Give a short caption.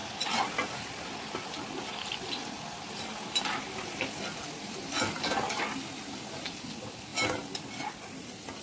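Oil sizzling as cauliflower pakodas deep-fry in a kadai, with sharp clinks and scrapes of a metal slotted spoon against the pan and a steel bowl as the fritters are lifted out.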